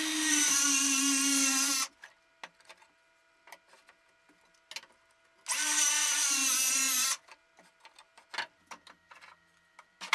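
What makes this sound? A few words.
circular saw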